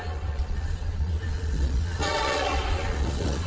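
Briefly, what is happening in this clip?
An approaching freight train's lead diesel locomotive, an EMD SD70ACe, sounds its multi-chime air horn.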